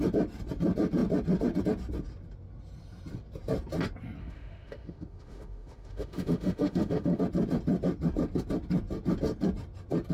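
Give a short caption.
Small hand saw cutting a notch into a wooden stick in fast, short back-and-forth strokes, trimming the 45-degree cut of a pail notch.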